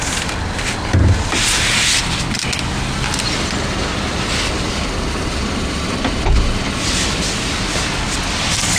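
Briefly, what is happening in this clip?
Scattered knocks and thumps from a car's door and interior being handled.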